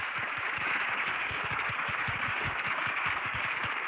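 Studio audience applauding steadily, as heard on an old, narrow-band radio broadcast recording.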